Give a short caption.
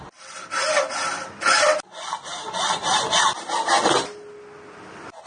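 Hand hacksaw sawing through a thin angle profile, in several short runs of quick back-and-forth strokes, each broken off suddenly.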